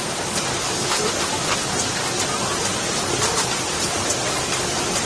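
Waterfall rushing steadily, with faint splashes and drips scattered through it.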